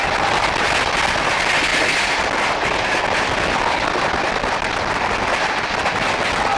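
Loud, steady crackling rush of a train running on the line: wheels on rails with a continuous rattle and no clear tone.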